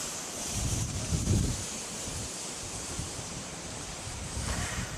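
Heavy rain pouring down, a steady loud hiss, with wind buffeting the microphone in low swells about a second in. Under it, the Kintetsu 8400/8600 series electric train fades as it pulls away.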